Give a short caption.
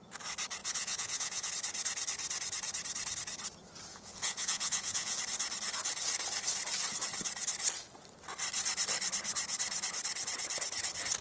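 Hand sanding of the cut edge of a brown glass jar with abrasive cloth: a dry, hissing rasp of rapid short strokes.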